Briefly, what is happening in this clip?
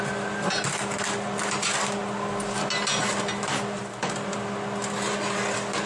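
Metal parts and magnetic clamps being lifted off and set down on a steel welding table: irregular clanks, clicks and knocks, over a steady low hum.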